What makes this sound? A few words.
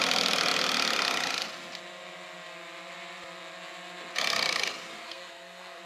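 power drill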